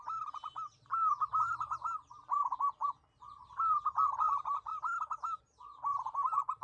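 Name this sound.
zebra dove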